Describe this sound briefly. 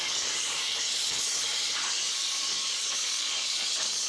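Automatic thermocouple assembling machine running: a loud, steady mechanical din with a strong hiss.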